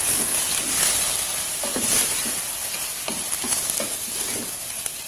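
Chicken wings with onion and garlic sizzling as they sauté in a stainless-steel pot, stirred with a wooden spoon that scrapes and knocks against the pot now and then.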